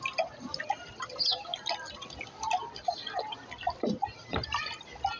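Water poured from a plastic bottle into a shallow bowl, splashing and dripping in irregular small plops, with two louder plops about three and a half seconds in.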